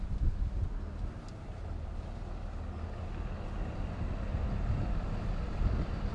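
A fire engine's diesel engine running steadily: a low, even rumble.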